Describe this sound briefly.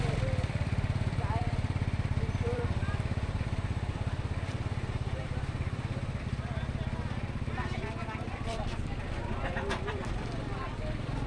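A small motorcycle engine running close by with a steady low putter, with people talking around it.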